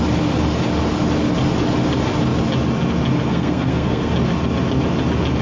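Steady hum of running industrial plant machinery, with several low tones held throughout. In the second half comes a light, regular ticking, about two ticks a second.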